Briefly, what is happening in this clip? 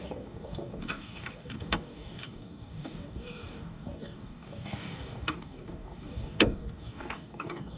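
Scattered clicks, taps and sharp snaps of a hand tool working against the plastic and metal of a headlight mounting.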